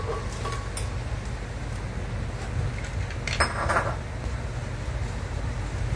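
A few light clinks and knocks of kitchenware being handled, one ringing briefly near the start and a short clattering cluster about three and a half seconds in, over a steady low hum.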